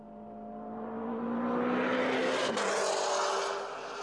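A car passing by at speed. Its engine note grows louder and climbs slightly, then drops sharply in pitch as it passes about two and a half seconds in, and fades away.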